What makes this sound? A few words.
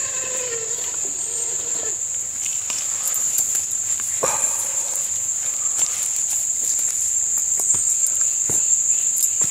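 RC car motor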